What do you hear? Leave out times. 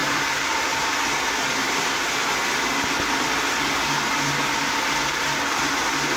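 Rotary floor buffer running with a Diamabrush diamond head, grinding hardened old carpet glue and mastic off an oak hardwood floor: a steady motor hum under a gritty hiss.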